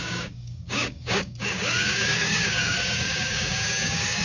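Cordless drill drilling out the stripped horn-button screw holes in a VW Beetle's aluminium steering-wheel hub. A short first run is followed by three quick blips of the trigger, then a steady run with a motor whine from about one and a half seconds in.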